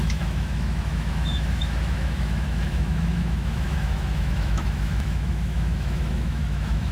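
Jeep CJ7's engine running low and steady as the Jeep crawls up a steep rock slope.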